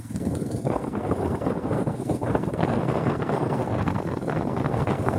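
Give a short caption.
Motorcycle engine running while the bike is ridden along a dirt road.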